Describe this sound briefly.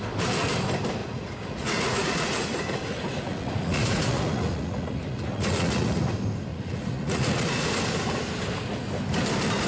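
Double-stack intermodal well cars of a freight train rolling past close by.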